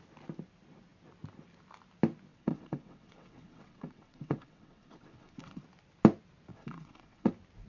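Silicone spatula folding whipped cream in a metal bowl: irregular clicks and knocks as the spatula strikes and scrapes the bowl, the loudest about two-thirds of the way in.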